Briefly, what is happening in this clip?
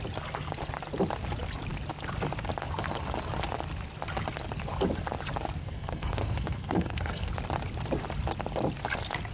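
Water lapping and slapping against the hull of a small wooden rowing boat, with irregular light knocks and clicks over a low steady rumble.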